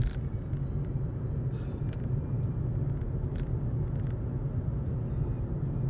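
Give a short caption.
Steady low road and engine rumble inside a moving car's cabin.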